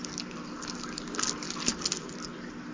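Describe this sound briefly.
Costume jewelry being handled: a gold-tone chain with blue beads and the pile around it give off light, scattered metallic clicks and clinks.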